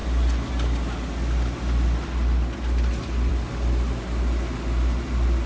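Concrete boom pump running with a heavy low rumble that pulses about twice a second.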